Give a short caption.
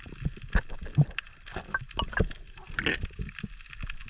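Underwater sound picked up by a diver's camera: muffled sloshing and gurgling water with many scattered sharp clicks and knocks, and a faint steady high hum.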